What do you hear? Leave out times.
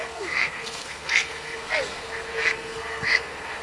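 Mallard ducks quacking.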